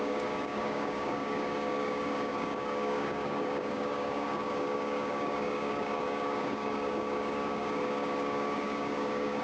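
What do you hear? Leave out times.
Motorboat engine running steadily at speed, with rushing water and wind on the microphone.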